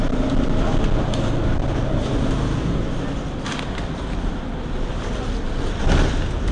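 Mercedes-Benz Citaro Facelift city bus's diesel engine idling while standing, a steady low rumble, with two brief hisses about three and six seconds in.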